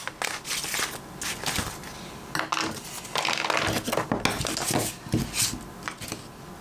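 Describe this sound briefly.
Papers and craft supplies being gathered and moved across a desk: irregular rustling and crinkling of paper with small clicks and knocks as things are picked up and set down.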